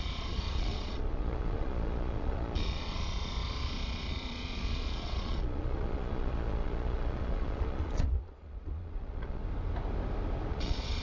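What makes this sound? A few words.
wood lathe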